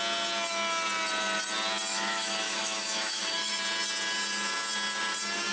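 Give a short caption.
Router in a router table running a rabbeting bit through a pine board, a steady high whine with wood-cutting noise. The pitch sinks a little as the bit takes load in the cut.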